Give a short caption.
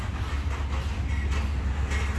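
Freight train of loaded trash containers on flatcars rolling past close by: a steady low rumble with rattling and repeated clicking of wheels over the rail joints.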